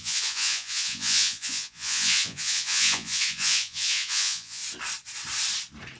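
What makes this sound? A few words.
scrubbing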